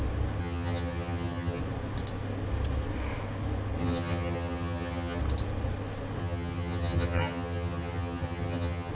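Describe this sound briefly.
Computer mouse clicking at irregular intervals, about ten sharp clicks, as edges are picked one at a time.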